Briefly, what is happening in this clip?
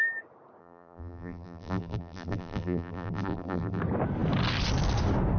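Freefall wind rushing over the camera microphone as a BASE jumper leaves the cliff and accelerates.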